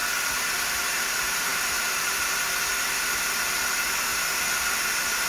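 CNC lathe drilling under flood coolant: the spindle turns the workpiece while a drill feeds into its face on a peck-drilling cycle, giving a steady hiss with a steady high whine.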